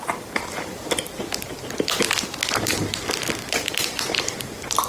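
Crinkling of the plastic wrapper of an ice cream stick as it is handled and peeled back, in quick sharp crackles that grow louder and denser about two seconds in.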